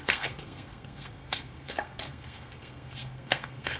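A tarot deck being shuffled by hand: a run of irregular sharp card snaps and riffles over a low steady hum.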